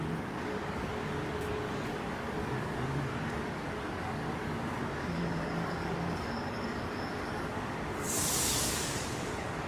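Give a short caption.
Steady rumble of road traffic and buses on the elevated ring road.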